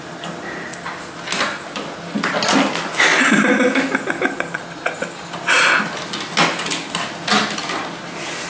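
A cat rubbing, pawing and rolling against a carpeted scratching post with a sisal-wrapped pole. Irregular bursts of scraping and rustling come with light knocks, busiest a little after three seconds in, where a quick run of scratching strokes is heard.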